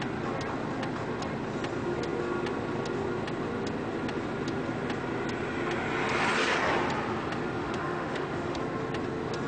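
Evenly spaced clicking, a few clicks a second, from a vehicle's indicator relay, heard inside the stopped vehicle over a steady low hum. About two thirds of the way in, another vehicle passes with a swelling, fading whoosh, the loudest moment.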